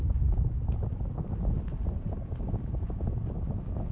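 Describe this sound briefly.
Wind buffeting the microphone of a camera up on a parasail, a steady low rumble, with faint voices now and then.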